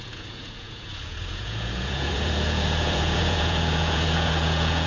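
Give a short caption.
Cessna 172M's four-cylinder Lycoming O-320 engine, heard inside the cabin. It runs at low power.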